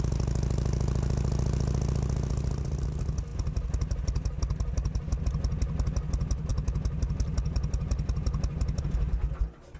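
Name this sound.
motorcycle engine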